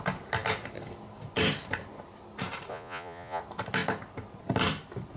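K'nex plastic rods and connectors clicking as they are pressed together, with a scatter of light clicks and two sharper snaps, one about a second in and one near the end.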